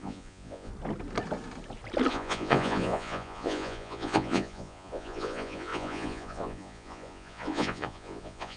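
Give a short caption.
Water lapping and slapping in uneven surges against the side of a small fishing boat, with some wind on the microphone.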